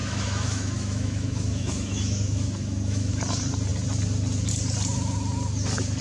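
A steady low drone of an engine running, unchanging throughout, with short faint high chirps recurring every second or so above it.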